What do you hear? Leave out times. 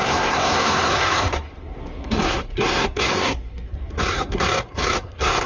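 Milwaukee cordless drill-driver driving screws to fasten wire-loom clamps.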